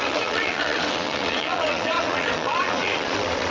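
Race car engines running at slow pace during a caution, a steady low hum, with unintelligible chatter from nearby spectators over it.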